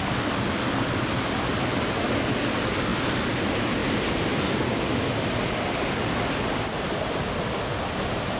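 Steady rushing of the Ganga's fast-flowing river water, turning a little quieter about six and a half seconds in.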